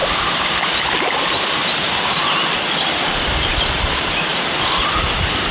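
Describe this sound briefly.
Wind gusting on the microphone over a steady outdoor hiss.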